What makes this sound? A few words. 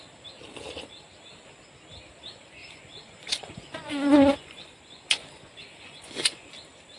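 fly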